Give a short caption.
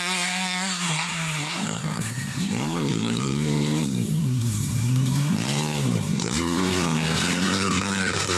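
Motocross bike engine revving hard and dropping back over and over as it corners and accelerates on a dirt track.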